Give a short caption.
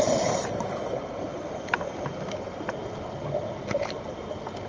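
Scuba diver breathing through a regulator underwater.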